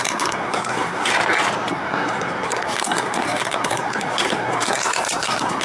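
Thin plastic blind-bag wrapper crinkling and tearing as it is opened by hand, in irregular crackles that come thicker in the second half.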